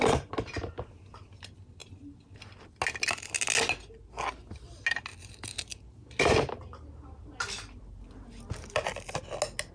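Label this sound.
velcro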